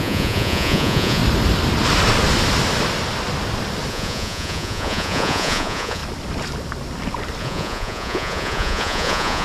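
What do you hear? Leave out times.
Small Pacific Ocean surf breaking and washing up the sand, a continuous wash that swells and ebbs.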